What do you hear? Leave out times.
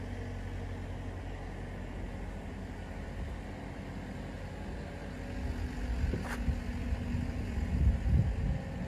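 An engine running steadily at idle.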